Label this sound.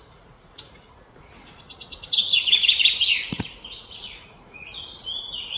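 bird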